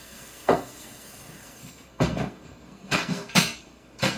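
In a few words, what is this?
dishes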